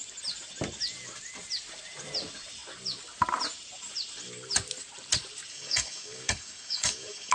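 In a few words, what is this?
chopping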